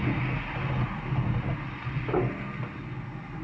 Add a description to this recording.
Quadruple contact microphone recording of a metal frame of a tent. Blowing wind forces the metal construction to crack and clank in complex and interesting ways. A little bit of distant traffic hum is also resonating here and there throughout the recording. Recorded with ZOOM H5.